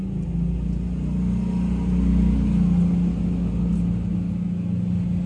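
A vehicle engine running steadily, a low pitched hum with rumble that swells slightly in the middle.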